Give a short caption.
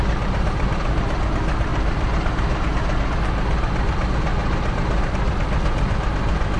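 Diesel locomotive engine idling steadily, a loud, even low rumble that does not change.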